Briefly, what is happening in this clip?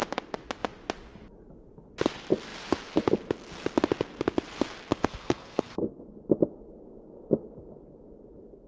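Fireworks going off: scattered bangs and stretches of dense crackling.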